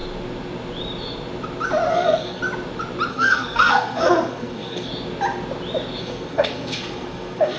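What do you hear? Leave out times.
Young Labrador Retriever puppy whining and whimpering.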